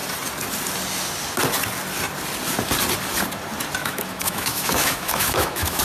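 Cardboard packaging being handled as items are pulled out of a shipping box: irregular knocks, scrapes and rustles of cardboard, with one sharp knock about one and a half seconds in and a run of louder knocks near the end.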